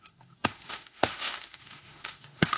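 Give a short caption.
A digging pole jabbed into the soil and roots around a sapling to pry it out.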